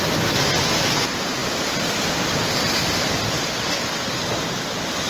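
Sea surf breaking and washing against a rocky shore, a steady rush of waves that drops a little in level about a second in.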